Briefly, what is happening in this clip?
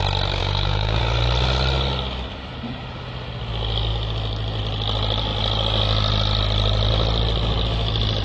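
Diesel tractor engines working hard while pulling heavily loaded sugarcane trolleys, the load heavy enough to lift one tractor's front wheels off the ground. The engine note rises and falls with the throttle, changing abruptly a few times as one tractor gives way to another.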